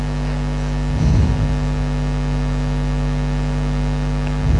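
Steady low electrical hum with many even overtones, with a faint brief low sound about a second in and another near the end.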